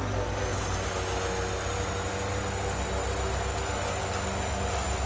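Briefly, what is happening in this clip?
Approaching EMD SD70MAC diesel-electric locomotive: its 16-cylinder two-stroke diesel engine rumbles louder as it draws near.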